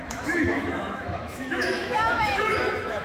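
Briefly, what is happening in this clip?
Basketball bouncing on a hardwood gym floor during play, echoing in the gym, amid steady shouting and talk from players and spectators.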